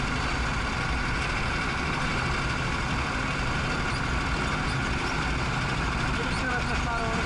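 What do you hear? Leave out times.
Go-kart engines idling steadily on the grid.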